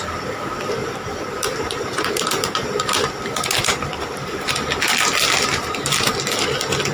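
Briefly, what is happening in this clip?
Crinkling and crackling of a plastic ramen seasoning sachet as it is handled, torn open and shaken out over the pan.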